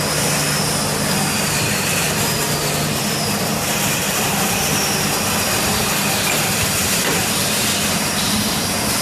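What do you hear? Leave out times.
Automatic towel-paper band saw and plastic-bag packing machine running.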